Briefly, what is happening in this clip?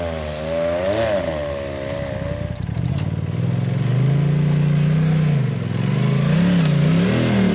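Side-by-side UTV engine revving up and down over and over.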